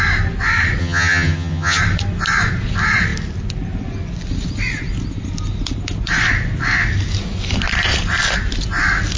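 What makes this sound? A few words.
crow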